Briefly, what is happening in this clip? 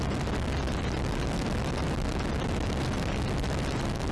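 Go-kart engine running steadily at cruising speed while towing a small trailer, loud and close, mixed with heavy wind noise on the helmet-mounted microphone.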